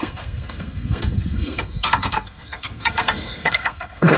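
Scattered sharp metal clicks and clinks of a hand wrench working the bolts on a combine harvester's wheel hub, with a brief vocal sound near the end.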